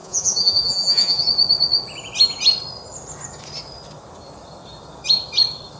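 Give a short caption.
Bohemian waxwings calling: high, thin trills.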